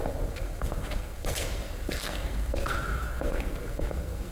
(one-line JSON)
{"title": "SKAM Mojo, Bowlingbahn", "date": "2009-11-01 10:45:00", "description": "Aus der Serie \"Immobilien & Verbrechen\": Abriss in Progress - Was ist von den Künstlerateliers und dem beliebten Club geblieben?\nKeywords: Gentrifizierung, St. Pauli, SKAM, Mojo, Tanzende Türme, Teherani, Strabag, Züblin", "latitude": "53.55", "longitude": "9.97", "altitude": "24", "timezone": "Europe/Berlin"}